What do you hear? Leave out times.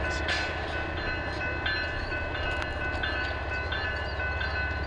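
BNSF diesel freight locomotives rumbling as the train slowly gets under way, with a bell ringing steadily over them.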